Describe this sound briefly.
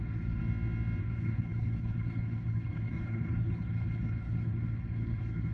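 Boeing 767-300's twin turbofan engines at climb power after takeoff, heard inside the cabin: a steady low drone with a few steady high whining tones over it.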